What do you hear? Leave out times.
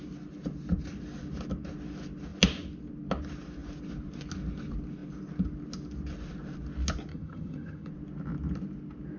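Hands working at dishwasher wiring and at a plastic part held on by metal gripper clips. Scattered small clicks and rustles of wires and plastic.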